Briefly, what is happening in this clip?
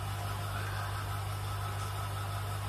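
Aquarium pump running with a steady low electric hum that does not change.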